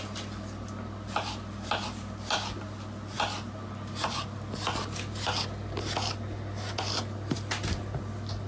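Kitchen knife slicing peeled potatoes into thin rounds on a wooden chopping board: short, sharp knocks of the blade on the board, unevenly spaced, about one or two a second.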